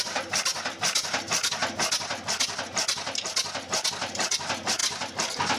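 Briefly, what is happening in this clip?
Large horizontal single-cylinder diesel engine with a heavy flywheel, a Ruston-style engine built by Modern Industries of Daska, running steadily with a quick, even beat.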